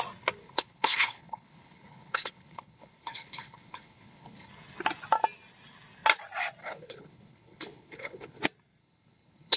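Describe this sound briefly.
A metal spoon scraping and stirring rice in an aluminium camping pot on a portable gas stove.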